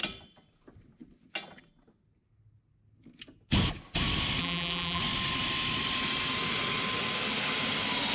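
Pneumatic air ratchet running a header bolt down: a short burst about three and a half seconds in, then a steady airy whir for about five seconds, its pitch sagging slightly near the end as the bolt snugs up.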